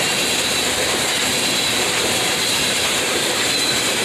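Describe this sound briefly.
Freight train of tank cars rolling past close by: a loud, steady rumble of steel wheels on the rails, with a thin steady wheel squeal over it.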